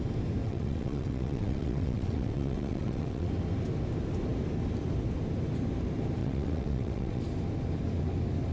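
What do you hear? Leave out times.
Embraer 195's CF34-10E turbofan engines at takeoff thrust during the takeoff roll, heard inside the cabin as a loud, steady roar with a faint steady whine above it.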